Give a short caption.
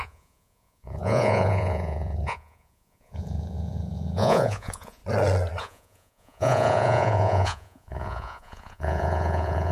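American Bully puppy whining and yipping in high, wavering tones.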